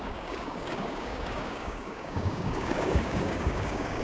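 Sea swell surging and washing over the rocks at the water's edge, a steady rush that swells about three seconds in.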